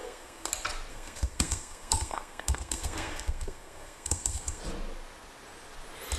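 Typing on a computer keyboard: a run of irregular key clicks, with a brief lull about five seconds in.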